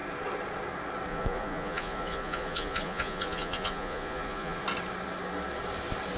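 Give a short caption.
Omena (small dried sardines) and onions sizzling in a non-stick frying pan while a metal spoon stirs them, clicking and scraping against the pan in scattered taps.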